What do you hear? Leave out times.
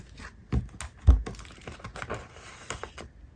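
Clear plastic binder pocket sleeves rustling and crinkling as photocards are slid into them, with scattered light clicks and taps.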